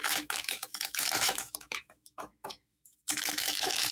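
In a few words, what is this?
card pack wrapper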